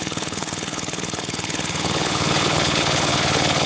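Ariens' swapped-in 10 hp Tecumseh single-cylinder engine running steadily. About two seconds in its exhaust gets louder and harsher as the small muffler comes off the end of the chrome exhaust pipe.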